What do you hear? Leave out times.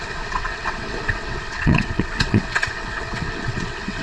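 Pool ambience heard underwater: a steady muffled watery rush with a faint hum of several steady tones, broken by scattered sharp clicks and a few louder knocks.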